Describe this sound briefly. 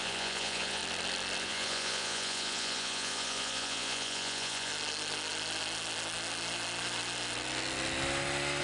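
Brush cutter engine running at a fixed throttle while its nylon trimmer line whips against a rock, a steady engine note under a high hiss of line striking stone.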